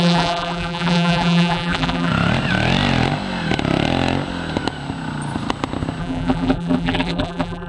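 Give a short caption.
Trials motorcycle engine revving up and down again and again. Its pitch rises and falls with repeated bursts of throttle.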